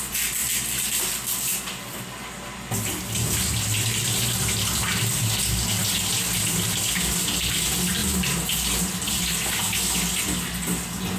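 Water running from a kitchen tap into a sink, after a few light clicks; the flow starts about two and a half seconds in and stops about a second and a half before the end.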